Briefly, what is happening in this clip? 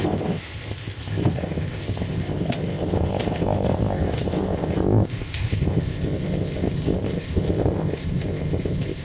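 Wind buffeting a phone's microphone while riding along a road: an uneven, gusting rush with scattered faint clicks and rattles.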